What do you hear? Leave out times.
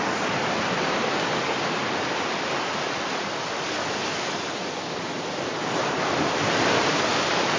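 Ocean surf.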